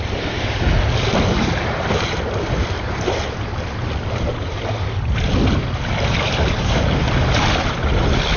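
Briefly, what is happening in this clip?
Wind rumbling on the microphone over water lapping and splashing against a small open skiff, which is being hauled by hand along a salmon setnet's float line.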